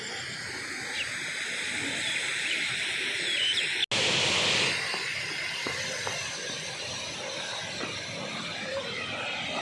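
Steady outdoor background hiss with insects chirring through the first half. The sound drops out for an instant about four seconds in, then carries on as a steady rushing noise with a few faint taps.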